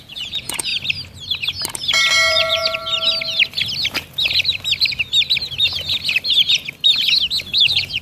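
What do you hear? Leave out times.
A group of young Aseel chicks cheeping in rapid, high-pitched peeps while pecking food from a hand.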